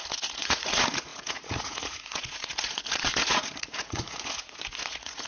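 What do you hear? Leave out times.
Foil trading-card pack wrappers crinkling and tearing as packs are opened, with cards being handled.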